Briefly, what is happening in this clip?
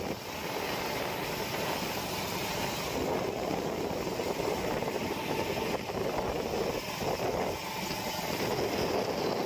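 Motorcycle engine, road and wind noise heard while riding on the back of a moving motorcycle: a steady, dense rumble that starts abruptly.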